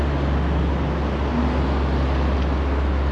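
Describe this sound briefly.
Steady road traffic on a busy city street: vehicles passing with a continuous low rumble and an even hiss of tyres.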